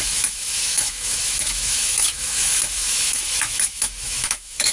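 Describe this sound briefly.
Bean sprouts, chicken and green onion sizzling steadily in a hot wok, with a spatula clicking and scraping against the wok in spells of stirring and tossing.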